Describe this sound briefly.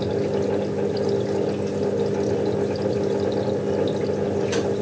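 LG F10A8HDS5 front-loading washing machine with water rushing in its drum over a steady hum.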